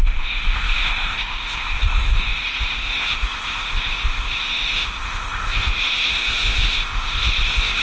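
Wind buffeting the microphone of a skier running downhill, with the steady hiss of skis sliding over packed snow.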